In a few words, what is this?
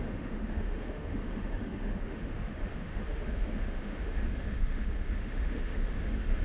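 motor scooter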